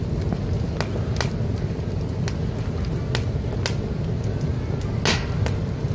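Fire crackling in a steel fire barrel: about seven sharp pops spread across the few seconds, the loudest a little after five seconds in, over a steady low rumble.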